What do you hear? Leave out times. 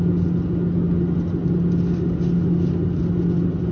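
Steady cabin drone of a Boeing 737-800 in cruise, heard from a window seat over the wing: its CFM56-7B turbofans and the airflow make an even rumble with a constant low hum.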